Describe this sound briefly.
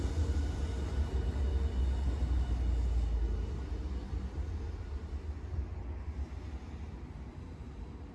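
Hiroshima Electric Railway Green Mover LEX low-floor tram passing close by.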